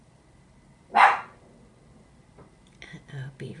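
A small dog barks once, a single sharp bark about a second in.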